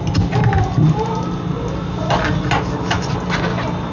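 Chef's knife cutting a chicken thigh off the bone on a plastic cutting board: irregular light knocks and clicks as the blade meets the board, about eight in all.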